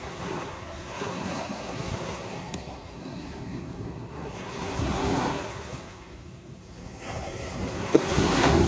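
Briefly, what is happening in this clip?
Small surf waves breaking and washing up a sandy beach in repeated swells, with wind buffeting the microphone.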